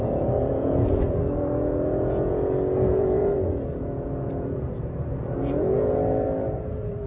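Aston Martin DBS Superleggera's twin-turbo V12 heard from inside the cabin, climbing in pitch under hard acceleration. The note drops sharply at a gear change about three and a half seconds in, dips and climbs again around six seconds, then falls away near the end.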